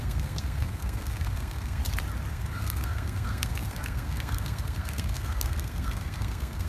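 Footsteps crunching on a gravel trail, with wind rumbling on the microphone. About three seconds in, a bird calls a series of short notes at one pitch, repeated several times.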